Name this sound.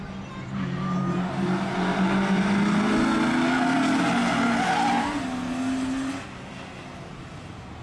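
race car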